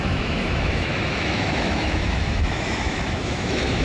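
Small waves washing in on a sandy beach, with wind rumbling on the microphone. There is one brief low bump about two-thirds of the way through.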